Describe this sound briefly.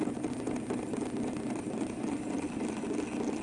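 Metal lathe running, spinning a steel workpiece held between the chuck and a tailstock centre.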